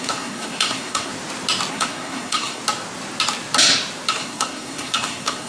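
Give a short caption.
Vintage Tezuka owl wall clock, a weight-driven pendulum clock with rolling eyes, ticking with a steady, even tick-tock.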